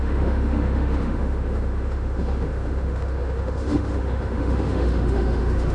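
Diesel engine of a GSRTC deluxe bus running steadily, a low even rumble heard from inside the driver's cab.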